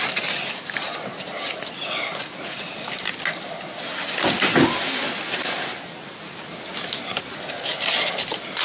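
Paper rustling and crinkling in the hands, with scattered small clicks, as strips of paper are pressed and glued onto a paper lantern. A louder bump comes about four and a half seconds in.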